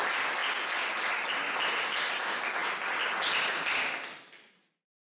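Audience applauding, a dense patter of many hands clapping that fades out to silence about four and a half seconds in.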